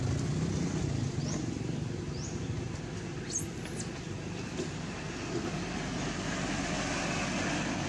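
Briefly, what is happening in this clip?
Road traffic going by: a steady engine hum.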